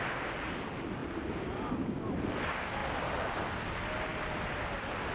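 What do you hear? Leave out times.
Wind rushing over the camera microphone during a tandem skydive under an open parachute, a dense steady noise.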